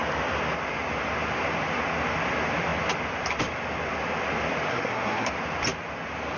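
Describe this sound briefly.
Steady rushing noise of an airliner cockpit in flight.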